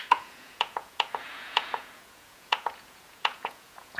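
Plastic clicks from a FlySky FS-ST16 radio transmitter's scroll wheel and buttons as its menus are stepped through: about a dozen sharp clicks at irregular intervals, several in quick pairs.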